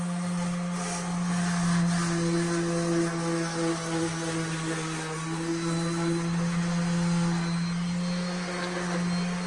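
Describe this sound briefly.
Electric sander with 60-grit sandpaper running against a concrete fountain: a steady motor hum whose pitch dips slightly now and then as it is pressed against the surface, over a gritty scraping hiss of the abrasive on concrete.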